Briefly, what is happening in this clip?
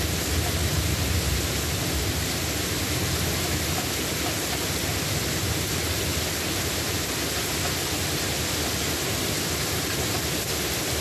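Steady rain falling, an even hiss. A deeper low rumble swells up a few times.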